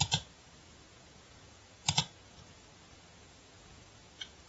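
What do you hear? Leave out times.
Computer mouse button clicking: six short double clicks at irregular intervals, with near silence between them.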